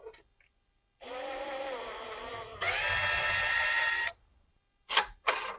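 Cordless drill-driver driving a screw into a 3D-printed plastic rail: the motor whines steadily for about three seconds, speeding up and getting louder about halfway through. A few short clacks follow near the end.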